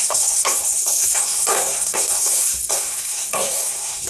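Wooden spatula stirring and scraping coriander seeds, toor dal, peppercorns, dry red chillies and garlic dry-roasting in a little oil in a non-stick kadai on medium flame. The seeds rattle and sizzle steadily, with a scraping stroke about every two-thirds of a second.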